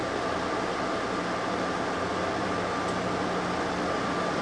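Steady cabin noise inside an SFO AirTrain people-mover car as it pulls away from a station along its guideway: an even hum with a faint steady whine.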